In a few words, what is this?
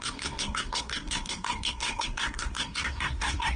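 kitchen utensil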